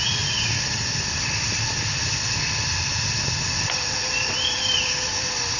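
Outdoor ambience: a steady high-pitched insect drone over a hiss, with two short chirps, one about half a second in and one near five seconds, and a single sharp click just before four seconds.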